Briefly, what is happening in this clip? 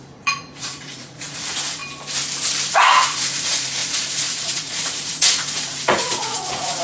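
A dog barking.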